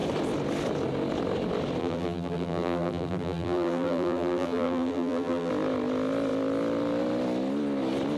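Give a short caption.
Enduro motorcycle engine heard close from on board, its pitch climbing as it accelerates and dropping back several times as the rider shifts and brakes, over a steady rush of wind noise.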